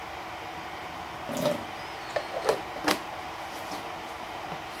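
A few brief soft knocks and clicks from objects being handled, four of them between about a second and a half and three seconds in, the last the sharpest, over a steady faint hiss.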